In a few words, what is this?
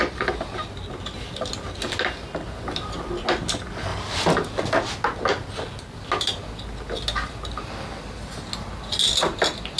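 hand tools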